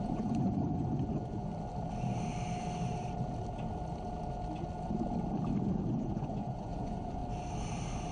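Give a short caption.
Scuba diver breathing through a regulator, heard underwater through the camera housing.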